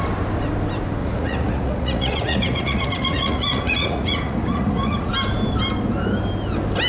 Amsterdam, Westerstraat - gallery
recorded in front of a gallery at westerstraat. theres a soundcollage playing at the entrance of the gallery, with local traffic passing by.
Amsterdam, The Netherlands